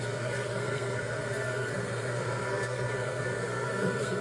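Electric potter's wheel running with a steady motor hum as the wheel head spins under the potter's hands.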